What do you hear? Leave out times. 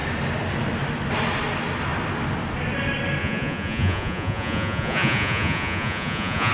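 Ball hockey game sounds in a large, echoing indoor rink: distant players' voices and play noise over a steady rumble.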